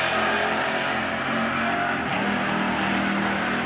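Two pickup trucks' engines accelerating hard side by side down a drag strip in a race.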